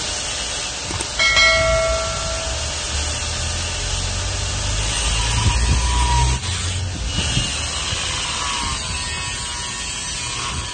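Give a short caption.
Electric angle grinder with a thin cut-off disc running steadily and cutting through an aluminium car air-con refrigerant pipe, with a high hiss and brief ringing tones where the disc bites the pipe.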